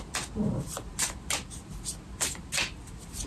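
A tarot deck being shuffled by hand: a quiet, irregular run of soft card flicks, about three a second.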